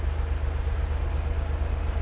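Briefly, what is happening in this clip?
Steady low drone of the diesel engines of a three-section M62-series locomotive (2M62U/2M62) working under power as it hauls a freight train.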